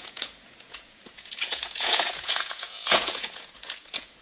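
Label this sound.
foil wrapper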